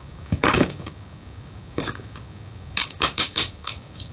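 Fingernails picking at and peeling tape from the seam of a large plastic surprise egg: a short crisp scratch about half a second in, then a quick run of clicks and scratches around three seconds in.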